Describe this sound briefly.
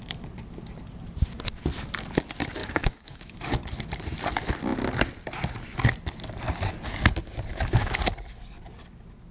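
Clear packing tape being peeled and torn off a cardboard shipping box by hand, with irregular crackling and scraping.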